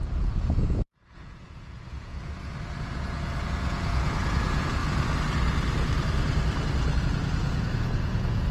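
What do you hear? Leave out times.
City transit bus engine idling close by: a steady low rumble.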